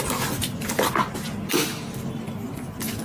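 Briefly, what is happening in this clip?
Handbag hardware and leather being handled: the metal clasp and the strap's metal clips click and clink. There are scattered clicks.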